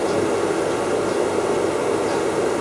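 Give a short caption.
Steady faint hiss of room tone.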